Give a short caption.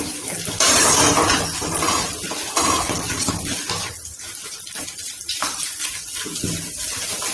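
Wooden spatula stirring and scraping thick Mysore pak batter of gram flour, sugar, oil and ghee in a pan on the stove, the hot mixture bubbling and sizzling as it froths.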